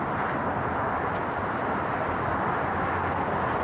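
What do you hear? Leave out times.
Boeing 747-8F freighter's four GEnx turbofans heard from a distance as the jet climbs out after takeoff.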